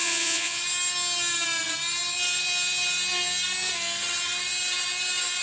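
DeWalt oscillating multi-tool running with a scraper blade, scraping old floor adhesive: a steady high whine, its pitch dipping slightly a couple of times.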